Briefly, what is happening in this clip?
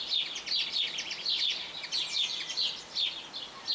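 Small birds chirping.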